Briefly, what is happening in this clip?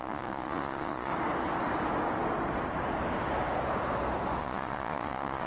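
Road traffic passing: heavy diesel lorries and cars going by, the tyre and engine noise swelling and easing as each one passes.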